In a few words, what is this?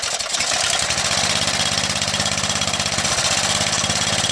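lawnmower engine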